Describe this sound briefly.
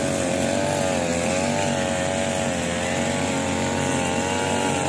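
Two-stroke backpack brush cutter engine running, its pitch rising and falling as the throttle is worked.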